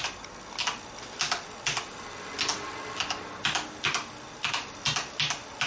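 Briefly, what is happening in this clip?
Key clicks on a Corsair Strafe mechanical gaming keyboard.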